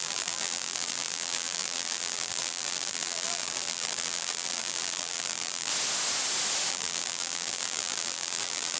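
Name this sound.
waterfall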